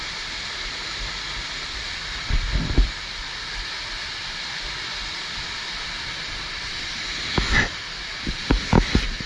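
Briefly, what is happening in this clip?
Waterfall rushing steadily close by. Occasional sharp knocks and a few heavier bumps come from handling near the microphone.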